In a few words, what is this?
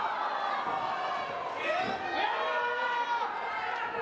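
wrestling ring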